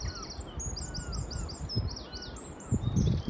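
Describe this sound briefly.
Several wild birds calling outdoors: short chirps and slurred calls throughout.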